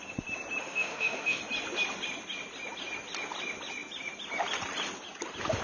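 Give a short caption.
Shallow stream water splashing and trickling as someone sitting in it scoops and rubs water over her legs, in uneven bursts with short lulls.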